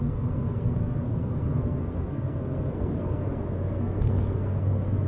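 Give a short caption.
Suzuki Swift Sport's 1600 cc four-cylinder engine and tyre rumble heard inside the cabin while cruising.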